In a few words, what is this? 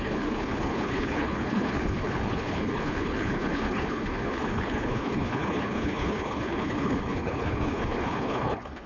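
car interior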